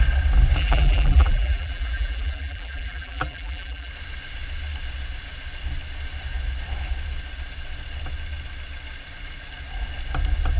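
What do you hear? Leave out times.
An old farm tractor's engine running as the tractor carries a heavy load slowly on its forklift mast.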